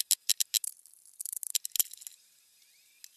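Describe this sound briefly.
Irregular sharp clicks and ticks, some single and some in quick clusters.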